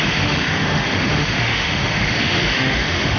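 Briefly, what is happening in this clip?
Airbus A320-200's twin jet engines running at taxi power as the airliner rolls slowly past, a steady hiss with a deep rumble underneath.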